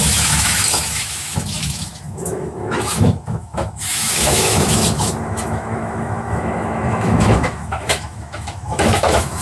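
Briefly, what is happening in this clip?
Kitchen faucet running onto a peeled lotus root as it is rinsed under the stream. The flow cuts off and restarts a few times, with a few sharp knocks.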